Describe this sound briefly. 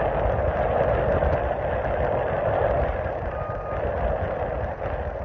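Mack Superliner semi truck pulling a loaded lowboy trailer past.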